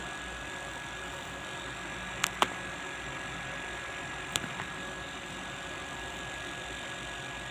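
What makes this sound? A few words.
background hum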